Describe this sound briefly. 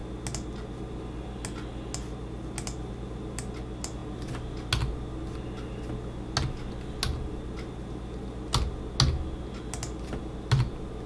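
Computer keyboard keystrokes and mouse clicks, scattered and irregular, over a steady low hum.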